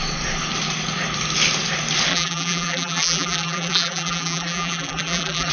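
A person drinking soda from a plastic bottle, mostly quiet over a faint steady hum, with two short sharp clicks about three and four seconds in.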